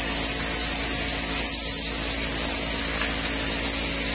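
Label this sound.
spray gun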